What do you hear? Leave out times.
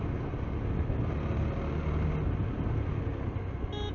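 Yezdi Scrambler's 334 cc single-cylinder engine running as the motorcycle rides along, with wind and road noise.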